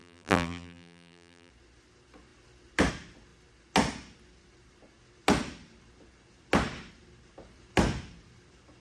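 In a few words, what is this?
hammer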